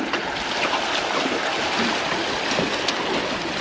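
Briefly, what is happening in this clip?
Water lapping against the hull of a small boat, an even wash with many small irregular slaps and splashes.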